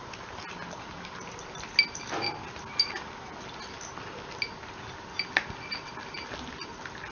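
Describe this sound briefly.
Cats eating from small ceramic bowls.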